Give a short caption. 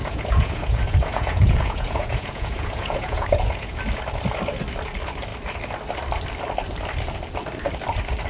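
Chicken wings deep-frying in peanut oil in cast-iron Dutch ovens: a steady crackling sizzle full of small pops.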